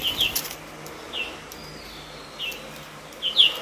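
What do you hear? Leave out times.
Lovebirds giving short, sharp, falling chirps, singly and in quick pairs and triplets throughout.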